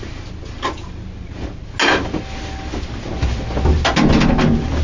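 A few sharp knocks of something being handled or set down: a faint one about a second in, then two loud ones about two seconds apart.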